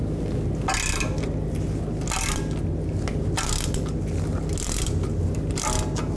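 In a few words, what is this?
ratchet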